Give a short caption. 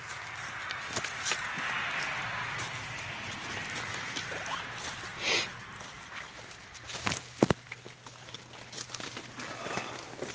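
Footsteps crunching and rustling through dry leaf litter and brush, swelling and fading as the walker moves.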